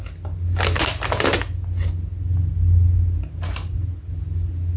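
Plastic face-mask pouch rustling and crinkling as a cloth mask is pulled out of it: a few short rustles, about a second in and again near four seconds, over a steady low hum.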